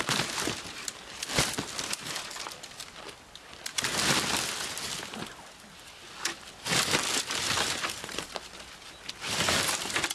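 Dry dead branches and twigs crackling and snapping in several bouts as a long dead branch is pulled and wrenched free through bare brush.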